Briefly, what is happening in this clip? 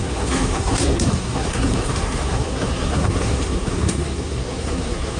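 Racing pigeons cooing inside a loft, with a few sharp clicks.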